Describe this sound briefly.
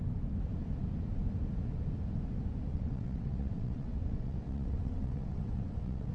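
Ocean surf on a rocky shore: a steady low roar with no single wave crash standing out.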